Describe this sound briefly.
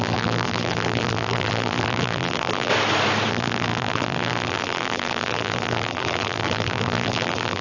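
A truck's engine running with a low hum that drops in and out, under a loud, steady rushing noise.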